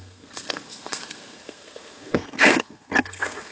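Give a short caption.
Scattered sharp clicks and knocks of airsoft rifle handling and airsoft gunfire.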